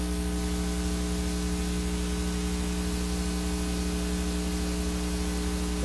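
Steady low electrical hum with faint hiss from a VHS tape transfer, with no programme sound.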